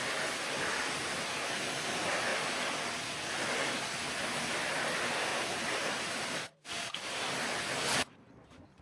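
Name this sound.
pressure washer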